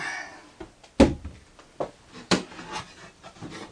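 A heavy breath out, then about four sharp knocks and clacks of wood and a tool being handled and set down while cupboard doors are fitted. The loudest knock comes about a second in.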